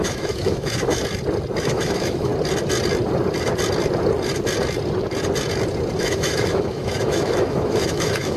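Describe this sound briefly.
A bicycle rolling over hard, dusty desert ground, heard from a camera mounted on the bike: a steady rolling noise with a fast, even rattle from the bike throughout.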